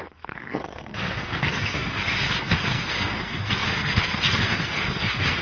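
Footsteps crunching on trampled snow. About a second in they give way to a louder, continuous rushing noise with low knocks.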